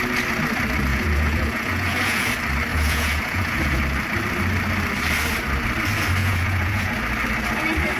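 SunStar SPS 1507 direct-drive industrial pattern sewing machine running, stitching an embroidered design at speed while its clamp frame carries the fabric. A steady mechanical running with a low hum that swells and drops every second or so.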